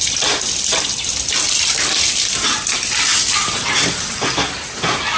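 Water from a garden hose spraying and splashing on a soaked dog and wet concrete: a steady hiss broken by irregular splashes.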